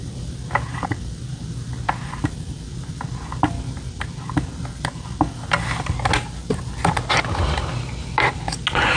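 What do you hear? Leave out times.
Strop on a Work Sharp Precision Adjust guided sharpener's rod drawn down a knife edge to remove the burr: scattered light clicks and soft scrapes.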